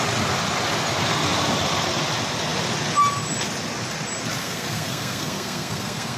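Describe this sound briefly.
Articulated lorries driving past one after another on wet tarmac: diesel engines running with tyre noise from the wet surface.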